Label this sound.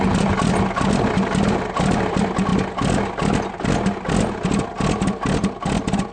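diesel engine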